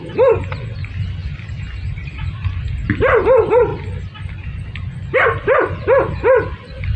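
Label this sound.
dog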